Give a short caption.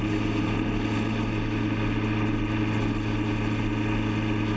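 Motorcycle engine running at a steady cruise, a constant low drone that does not change pitch, with wind rushing over the microphone.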